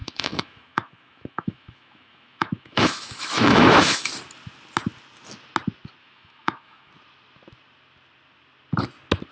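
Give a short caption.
Scattered clicks and taps of a computer keyboard and mouse or trackpad, irregular and sometimes in quick runs.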